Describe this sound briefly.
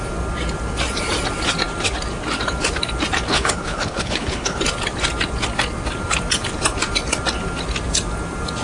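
Close-up wet chewing of soft sticky rice cake (chapssaltteok) filled with juicy green grapes: a steady run of small mouth clicks and squelches.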